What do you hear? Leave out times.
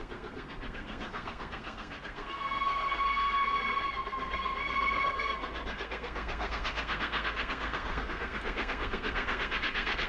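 Three-cylinder steam locomotive 60163 Tornado, a Peppercorn A1 Pacific, working under steam as it approaches.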